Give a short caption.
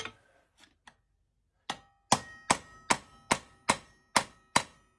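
Hammer striking a steel punch held against an angle grinder's stuck disc to knock it loose: a few light taps.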